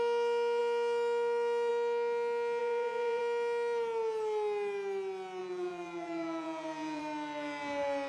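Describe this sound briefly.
Fire station siren wailing in two long cycles.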